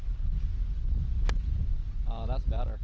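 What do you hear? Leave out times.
Wind buffeting the microphone with a heavy low rumble, over scattered low voices.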